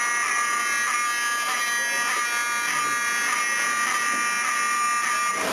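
Apartment building fire alarm sounding a steady, harsh buzzing tone, set off by smoke from cooking; it cuts off suddenly near the end.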